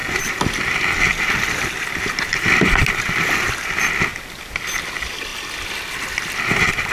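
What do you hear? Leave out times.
Kayak paddle strokes through calm river water.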